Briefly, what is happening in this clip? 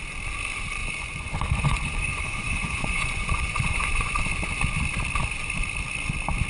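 Mountain bike rolling down a dirt singletrack: a steady low rumble of tyres and bike rattle over the trail.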